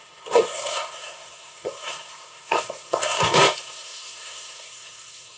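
Wooden spatula stirring and scraping rice in a metal pan, in several short strokes, the loudest a little under three and a half seconds in. A faint steady hiss follows from the hot pan.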